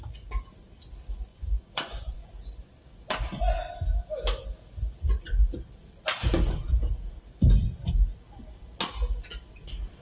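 Badminton rally: racket strikes on the shuttlecock come about every second and a half, each a sharp crack, with low thuds of footwork on the court between them.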